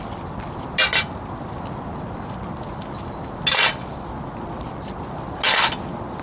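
Metal camping pan being scrubbed clean with a handful of moss: three short scrapes, about a half, three and a half and five and a half seconds in.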